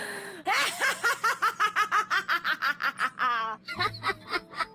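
A woman's hearty, rapid cackling laughter, opening on a breathy shriek and breaking into a squealing wheeze about three seconds in; a second woman's laughter takes over about four seconds in.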